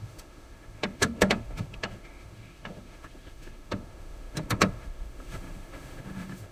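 Scattered sharp clicks and small knocks of hand tools and wiring being worked on in a car's engine bay: a quick run of clicks about a half to one and a half seconds in, a single click about three and a half seconds in and a close pair about four and a half seconds in.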